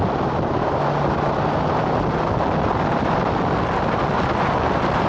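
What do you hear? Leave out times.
Onboard sound of a single-seater race car at speed: the engine running hard under heavy wind rush buffeting the camera microphone.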